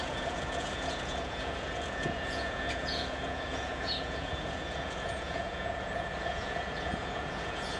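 Freight train of autorack cars rolling past at a steady pace: a continuous rumble of steel wheels on rail, with a thin high whine held throughout.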